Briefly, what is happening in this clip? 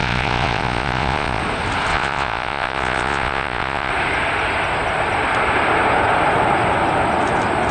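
Jet noise from an Airbus A350-900's two Rolls-Royce Trent XWB turbofans at takeoff thrust as the airliner lifts off and climbs away. It is a loud, wide rushing sound that fades slowly as the aircraft recedes.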